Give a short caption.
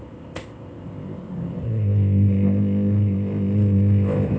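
Hoover DynamicNext washing machine on a wool cycle: a relay clicks.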